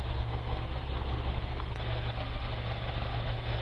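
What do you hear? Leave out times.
A Matsuura Railway diesel railcar pulls in along a covered platform.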